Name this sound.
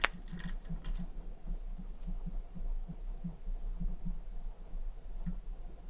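glass jar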